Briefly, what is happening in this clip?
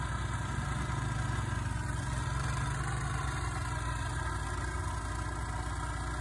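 A motor vehicle's engine running steadily at an even speed.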